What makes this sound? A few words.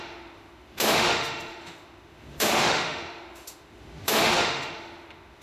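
gunshot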